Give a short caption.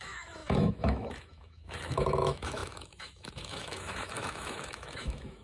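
Handling noise from a plastic tabletop makeup mirror being set down.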